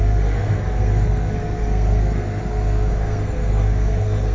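Cruise boat's engine running, a steady low rumble that swells and eases every second or so under a constant hum.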